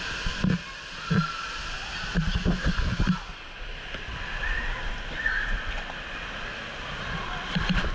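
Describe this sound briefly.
Water rushing down a water-park slide under a sliding rider.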